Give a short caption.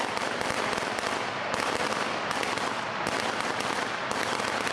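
A Zena 500-shot firecracker mat going off, its heavy crackers firing one after another in a rapid, unbroken string of bangs.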